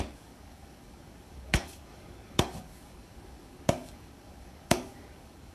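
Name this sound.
cat paw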